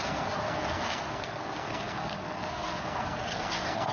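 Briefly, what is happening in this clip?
Steady road traffic noise, a continuous hiss and rumble of passing vehicles.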